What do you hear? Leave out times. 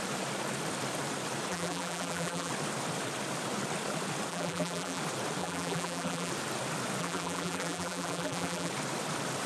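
A small stream running and splashing over a low rock ledge in small cascades, a steady rushing of water.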